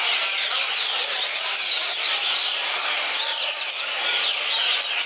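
Double-collared seedeaters (coleiros) singing, many caged birds at once. The result is a loud, continuous, overlapping chorus of quick, sharp, downward-sweeping chirps and trills.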